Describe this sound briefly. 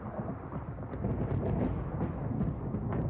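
Thunderstorm.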